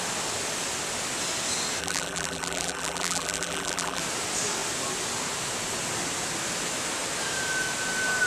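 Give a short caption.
Sunbittern calling.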